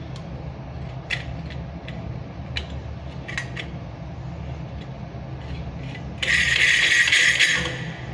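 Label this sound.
plumbing fittings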